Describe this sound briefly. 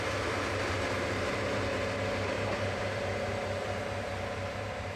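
Diesel railcar train running past.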